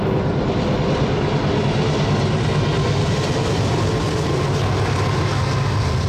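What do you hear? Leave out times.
BNSF freight train passing: the diesel locomotives' engines run with a steady low drone.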